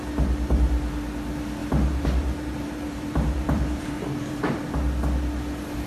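Finger-on-finger percussion of a man's chest at medium strength: about four pairs of short dull taps, a pair every second and a half or so. The doctor is stepping along the fourth intercostal space toward the heart, listening for where the note shortens to mark the right border of relative cardiac dullness.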